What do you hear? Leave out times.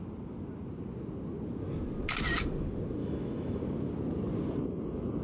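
Steady low rush of surf breaking on a sandy beach.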